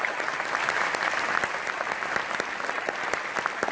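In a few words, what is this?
applause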